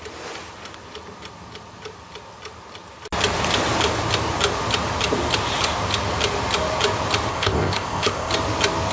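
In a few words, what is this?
clockwork timer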